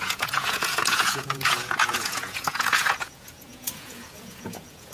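A hand mixing salt and turmeric into cut climbing perch in a steel bowl: wet squelching with quick clicks and clinks against the metal. This goes on for about three seconds, then stops.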